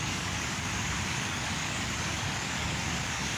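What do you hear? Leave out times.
Steady, unbroken hiss of rushing water, even in level throughout.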